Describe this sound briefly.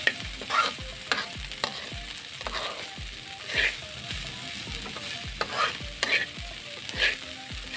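White corn kernels and onion sautéing in a hot pan, sizzling steadily, with frequent sharp clicks and scrapes of metal tongs stirring and turning them against the pan.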